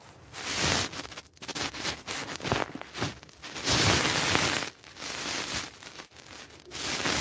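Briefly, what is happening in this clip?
Irregular bursts of rustling, scratchy noise, typical of a handheld phone's microphone being rubbed and moved.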